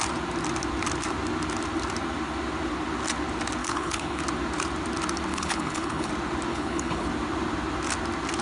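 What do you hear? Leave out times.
Metallized 3x3 Rubik's cube being turned by hand: irregular clicking and clacking of its layers as sequences of moves run one after another, over a steady low background hum.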